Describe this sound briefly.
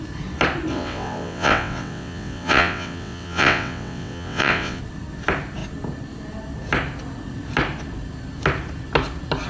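Kitchen knife chopping on a plastic cutting board.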